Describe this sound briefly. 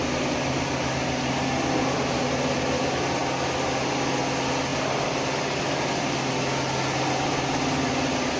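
Steady noise of factory machinery running.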